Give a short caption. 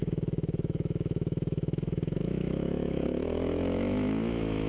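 Kawasaki KX450F motocross bike's single-cylinder four-stroke engine being ridden.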